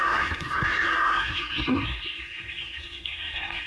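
A crow cawing: two calls in quick succession at the start, each rising then falling in pitch. A soft thump follows about two seconds in.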